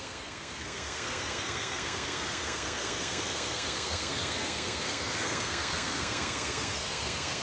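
Rocky stream rushing over boulders and small cascades: a steady, even rush of water that grows a little louder about a second in.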